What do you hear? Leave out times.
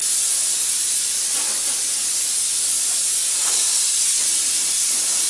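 Eumax SJ6-4LG steam cleaner's spray gun blowing a continuous jet of steam from its 6-bar boiler: a steady, loud hiss.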